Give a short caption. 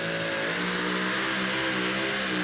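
Engine of a pulling tractor revving hard. It runs high and steady.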